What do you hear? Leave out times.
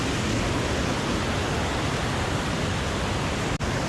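Water pouring over a low river dam, a loud, steady rushing roar heard up close.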